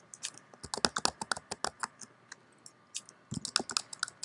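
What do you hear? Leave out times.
Computer keyboard keys clicking as someone types.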